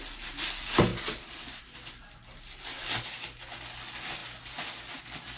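Plastic wrapping rustling and crinkling as a pair of sneakers is pulled out of a plastic bag and a clear plastic sleeve, with a sharper crackle about a second in and another near three seconds.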